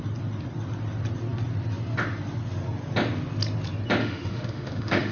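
Light clicks and taps of hands handling a cardboard wind-turbine model and its wires: about six sharp clicks from about one and a half seconds in, with a short hiss near the end, over a steady low hum.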